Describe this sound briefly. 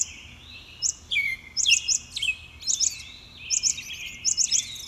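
A chorus of high chirping animal calls.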